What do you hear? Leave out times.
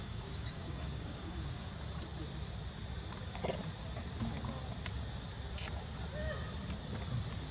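Insects droning in a steady, thin high-pitched tone, over a low steady rumble.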